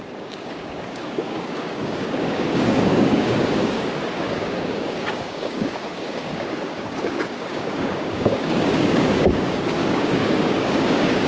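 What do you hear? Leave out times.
Waves and wind on the microphone.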